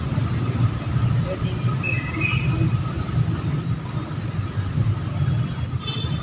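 Steady, loud low rumble of outdoor ambient noise, with a few faint high chirps about two seconds in.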